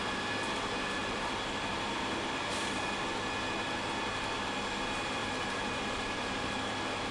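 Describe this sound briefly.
Double-decker bus heard from on board near its gearbox: a steady drone under a gearbox whine of several tones that climbs slowly in pitch as the bus gathers speed.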